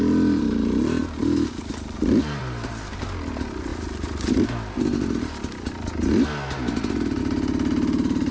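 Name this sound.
dirt bike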